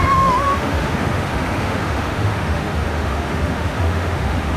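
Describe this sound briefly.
Small ocean waves breaking and washing up the sand in a steady rush.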